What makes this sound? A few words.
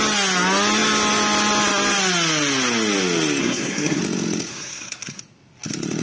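brush cutter engine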